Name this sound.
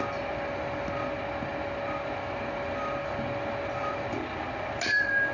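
baseball bat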